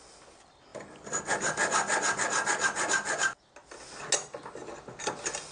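Hand file scraping along a metal bracket clamped in a vise, a dense run of quick strokes lasting about two and a half seconds with a high metallic ringing through it, as the bracket is filed to clear the rivet nuts. After that come quieter scrapes and a few sharp clicks as the bar is handled.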